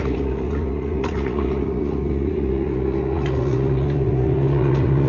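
Steady low machine hum made of several even tones, with a deeper tone coming in about halfway through, and a few faint scattered clicks.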